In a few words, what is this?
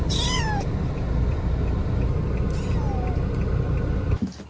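kitten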